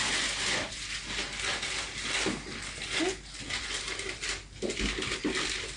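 Baby wombat suckling at a small milk bottle's teat: irregular soft sucking and smacking noises with a few brief squeaks, mixed with the rustle of cloth.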